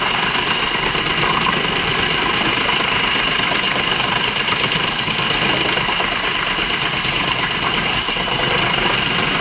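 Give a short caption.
JENZ HEM 593-R truck-mounted drum chipper running under load, chipping poplar trunks and blowing the chips out of its discharge spout: a steady engine drone with a steady high whine.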